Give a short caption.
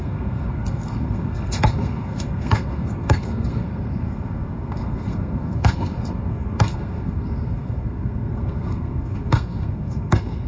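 Basketball bouncing on a concrete court.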